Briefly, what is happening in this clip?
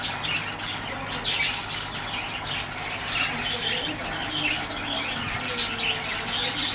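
Background ambience of small birds chirping and faint voices.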